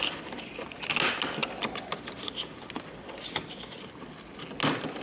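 Plastic card prying around a Dell E7440 laptop's screen bezel: scattered clicks and light scraping as the bezel's plastic clips pop loose, with the sharpest snap near the end.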